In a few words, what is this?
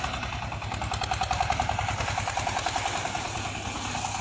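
tractor engine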